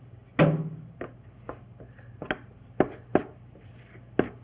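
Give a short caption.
Wooden rolling pin rolled over the metal rim of a fluted tart pan, cutting off the excess dough: about a dozen light, irregular knocks and clicks as the pin bumps on the rim and the pan shifts on the counter.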